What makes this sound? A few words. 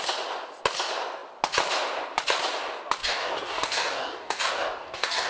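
handgun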